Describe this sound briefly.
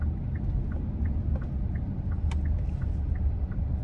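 Steady low rumble of a road vehicle on the move, engine and road noise.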